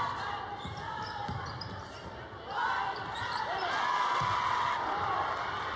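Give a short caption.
Basketball game sound in a reverberant gym: a ball being dribbled on the hardwood under the steady noise of a spectator crowd, which rises into cheers several times. The sound changes abruptly in a few places where clips are cut together.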